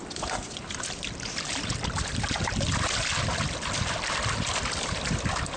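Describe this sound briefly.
Children wading and splashing in shallow water.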